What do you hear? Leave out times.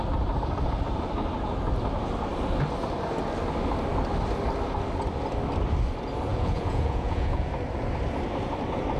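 Shantui crawler bulldozer pushing rock and soil: its diesel engine running steadily under load, with the steel tracks clanking and stones grinding under the blade.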